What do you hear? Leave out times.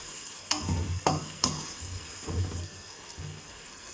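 Onions, green chilli and dry spices sizzling in oil in an aluminium kadhai while a metal spoon stirs and scrapes through them.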